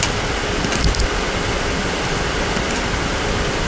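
A few scattered, sharp clicks of a computer mouse while curve points are selected and placed, over a steady faint hiss.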